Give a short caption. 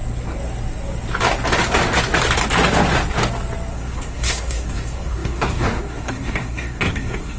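Pansit noodles being stirred and tossed in a pan, the cooking utensil clicking and scraping against the pan at irregular moments.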